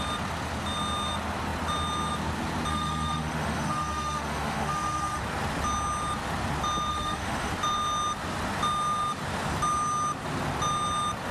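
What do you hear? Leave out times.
Telehandler backup alarm beeping at an even pace over its diesel engine running.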